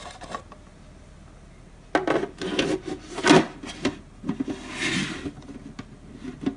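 Clear plastic cat bowls handled in their plastic stand: a run of knocks and rubbing scrapes, with the sharpest knock about three and a half seconds in.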